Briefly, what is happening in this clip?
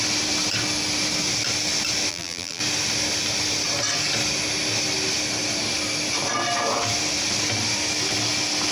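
Metal spatula scraping and clacking against a frying pan as sliced gourd and onion are stir-fried, over a steady sizzle. The clacks come in irregular clusters.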